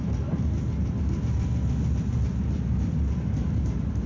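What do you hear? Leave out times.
Tatra T3 tram running along the line, heard from inside the car: a steady, loud low rumble.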